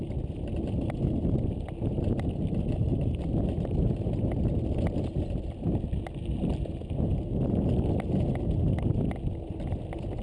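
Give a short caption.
Mountain bike rolling over a stony dirt track: a continuous rumble of tyres on gravel, mixed with the rattle of the bike over bumps and wind on the microphone.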